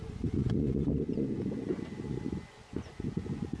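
Wind buffeting the microphone in uneven gusts, with a faint steady whine from a radio-controlled B-25 bomber model flying overhead.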